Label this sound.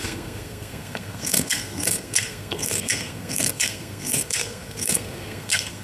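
scissors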